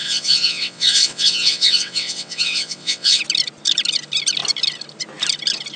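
Small birds chirping busily and continuously, with scattered light metallic clicks from safety-wire pliers twisting locking wire.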